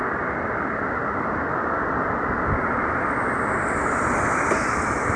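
Wind blowing through leafy trees: a steady rushing of leaves that builds slightly, with a gust buffeting the microphone about two and a half seconds in.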